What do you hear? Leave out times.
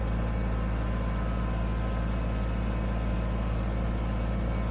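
Kubota BX25D sub-compact tractor's three-cylinder diesel engine running steadily under load as it pushes a loader-mounted snow plow along a trail.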